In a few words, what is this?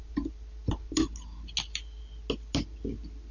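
tweezers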